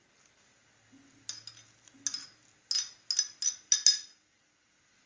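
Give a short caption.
Metal utensil clinking and scraping against a ceramic plate while shredded boiled chicken is pushed off it into a pan of stock: a few light clicks.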